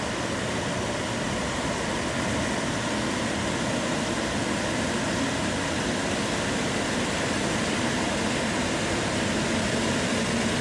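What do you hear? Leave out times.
Emirates Boeing 777's twin jet engines running at low taxi power as the airliner rolls past close by.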